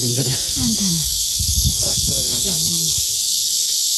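A steady, high-pitched drone of summer insects in the trees. A voice talks quietly in short snatches over it during the first three seconds.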